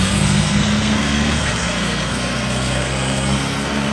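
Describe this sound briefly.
A motor vehicle's engine passing by.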